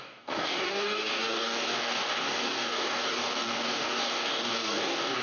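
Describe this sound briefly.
Preethi Chef Pro mixer grinder blending a liquid banana smoothie in pulses.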